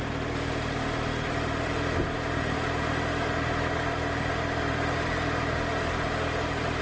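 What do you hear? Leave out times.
Mk2 Audi TT engine starting up and settling into a steady idle. This is its first run after a thermostat replacement, as the freshly filled cooling system starts drawing coolant through.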